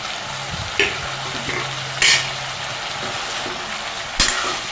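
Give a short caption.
Chopped snake gourd and potato frying in a steel kadai, a steady sizzling hiss with no water added. About nine sharp metal clinks are scattered through it, from the lid coming off and a metal ladle knocking the pan as the vegetables are stirred.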